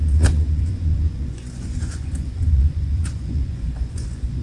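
Hands squeezing and turning a soft foam squishy toy: faint handling rustle with a few scattered soft clicks.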